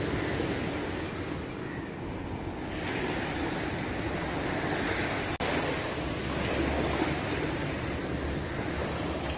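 Ocean surf washing onto a sandy beach, swelling and easing every few seconds, with some wind buffeting the microphone.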